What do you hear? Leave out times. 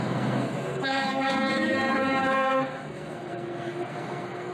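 Air horns of passing articulated-lorry tractor units sounding in two long blasts.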